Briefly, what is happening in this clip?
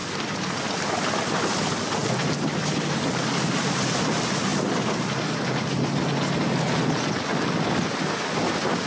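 1998 Jeep Grand Cherokee (ZJ) driving through mud puddles on a dirt trail: muddy water splashing against the body and windshield over the running engine, with wind on the microphone.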